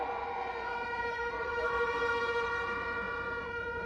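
A horn sounded in one long, steady note for about four seconds over the noise of a crowd, with a second, wavering tone above it for the first couple of seconds.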